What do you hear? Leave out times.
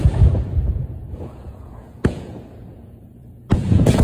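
Display firework shells fired from mortar racks at close range.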